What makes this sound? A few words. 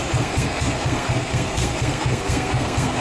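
engine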